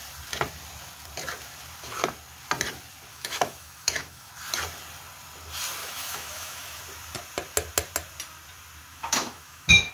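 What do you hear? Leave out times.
A cooking utensil scraping and knocking against a metal wok while rice noodles are tossed in it.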